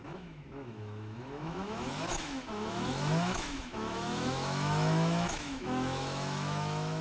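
Car engine revving and accelerating hard. Its pitch climbs and falls back again several times, as if shifting up through the gears, and it cuts off suddenly near the end.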